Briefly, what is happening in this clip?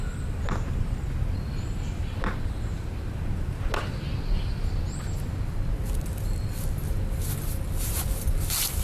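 About a dozen sharp single knocks at uneven intervals over a steady low rumble, with small birds chirping faintly and high in the background.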